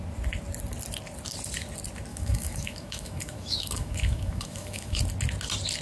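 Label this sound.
cat eating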